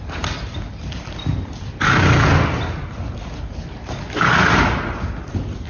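Grey pony trotting on sand footing, its hoofbeats faint and muffled, blowing out hard through its nostrils twice, about two and a half seconds apart.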